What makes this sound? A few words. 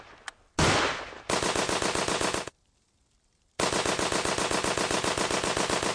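machine gun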